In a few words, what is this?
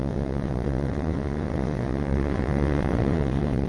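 ocean waves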